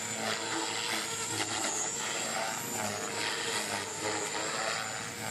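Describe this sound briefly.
Radio-controlled model helicopter in flight, a steady whine from its motor and rotors that wavers up and down in pitch as it manoeuvres.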